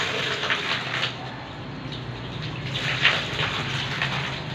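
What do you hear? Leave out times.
Water splashing and trickling in a few irregular bursts as a cloth is soaked in water and wrung out, over a steady low hum.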